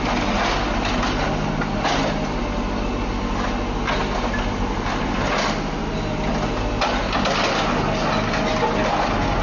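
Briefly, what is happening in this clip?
JCB backhoe loader's diesel engine running, with irregular knocks and clatter as broken paving and soil are tipped into a steel dump truck body.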